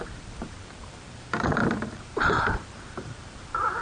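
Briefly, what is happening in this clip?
Muskellunge thrashing in a landing net beside a kayak: four short bursts of splashing and knocking.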